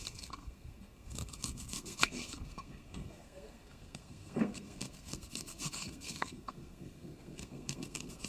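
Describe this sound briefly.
Red onion being sliced into rings with a kitchen knife on a wooden chopping board: a run of irregular crisp crunches as the blade cuts through the onion and taps the board.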